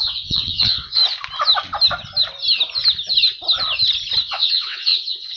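A flock of free-range chickens calling at feeding time: chicks peep rapidly and without pause while hens cluck in between. Low rumbles come and go underneath.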